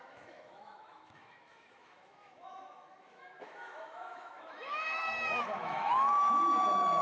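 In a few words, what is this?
crowd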